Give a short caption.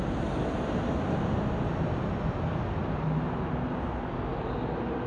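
Steady low rumble of city traffic, with a faint engine hum and no sharp sounds.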